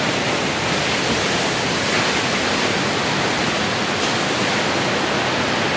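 Small ocean waves breaking and washing onto a sandy beach: a steady rushing surf noise.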